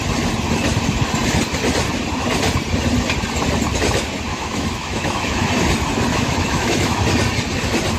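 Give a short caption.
Express passenger train, hauled by an electric locomotive, passing close by at speed: a steady loud rumble of wheels on rail with fast clickety-clack.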